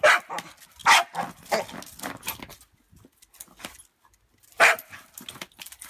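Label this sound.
dog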